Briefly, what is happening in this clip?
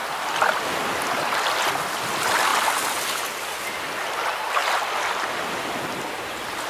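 Ocean surf rushing and washing as waves break.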